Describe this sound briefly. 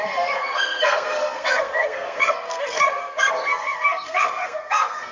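Alaskan malamutes vocalizing: many overlapping high, wavering whines and yelps in quick succession, rising and falling in pitch. The dogs are eager to set off.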